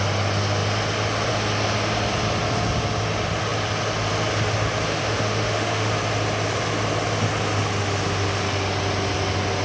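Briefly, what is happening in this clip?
John Deere 7800 tractor's six-cylinder turbo diesel pulling a field cultivator through heavy tilled soil, running steadily under load with a deep drone.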